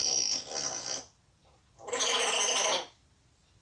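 African grey parrot vocalizing: two calls about a second long each, the first at the very start and the second about two seconds in.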